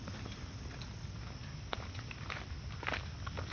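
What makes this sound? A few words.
footsteps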